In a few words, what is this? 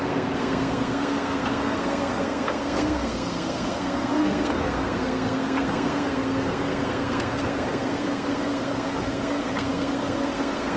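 excavator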